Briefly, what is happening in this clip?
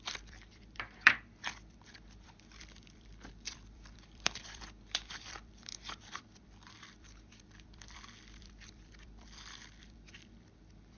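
Slime handled by hand, peeled out of a plastic container and pressed onto a slab of slime.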